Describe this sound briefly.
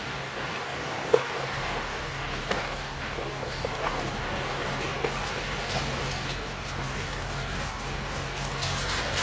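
Shallow stream water running and splashing as a dog wades through it, with scattered small splashes and clicks, over a faint steady low hum.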